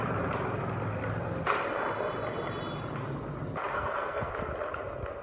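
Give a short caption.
Small electric motor of a remote-controlled wooden model car whirring as its wooden wheels roll over a hard surface.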